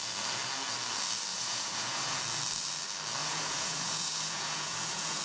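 A machine running steadily: an even whirring hiss with a constant low hum beneath it.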